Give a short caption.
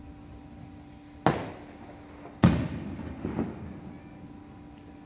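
Aerial fireworks shells bursting.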